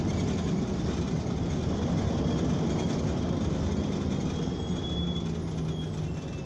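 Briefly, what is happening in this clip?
Interior noise of a LiAZ-5292.22 low-floor city bus under way.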